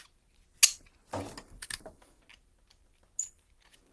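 Scattered light clicks and taps of 3D-printed plastic gun parts being handled over a cutting mat, the sharpest click about a second in.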